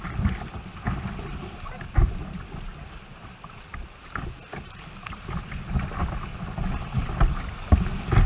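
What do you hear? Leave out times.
Whitewater rapids rushing around a kayak, heard from a camera on its bow close to the water. The river's steady rushing carries irregular slaps and splashes of water against the hull and lens, with buffeting on the microphone.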